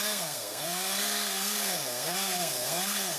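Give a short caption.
Gas chainsaw cutting through a felled tree trunk, its engine pitch wavering under load.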